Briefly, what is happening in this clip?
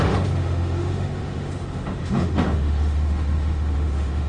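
Heavy diesel engine of earthmoving machinery running steadily.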